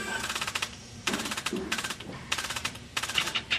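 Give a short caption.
Siemens positioner on a high-pressure pneumatic valve actuator pulsing air to stroke a 3-way butterfly valve: several short trains of fast, even pulses.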